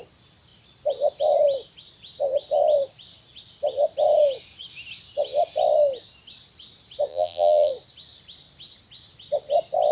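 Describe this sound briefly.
Spotted dove cooing.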